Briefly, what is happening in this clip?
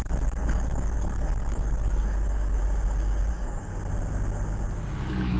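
Road noise from a car driving on a wet highway in rain: a steady low rumble with tyre hiss and a few faint clicks.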